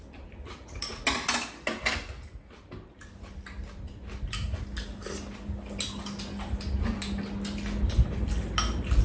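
Metal spoons and chopsticks clinking against bowls as two people eat, in scattered light clicks. A steady low hum comes in about two and a half seconds in.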